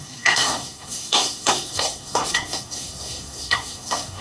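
Metal ladle scraping and clinking against a metal pressure-cooker pot while stirring dals and coriander seeds being roasted. The strokes are irregular, louder in the first two seconds and softer after.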